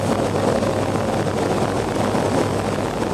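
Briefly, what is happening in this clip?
Steady engine and airflow noise inside the passenger cabin of a BAe Avro RJ85 airliner with its four Honeywell LF507 turbofans running and the flaps extended on the approach. A steady low hum sits under an even rush of air.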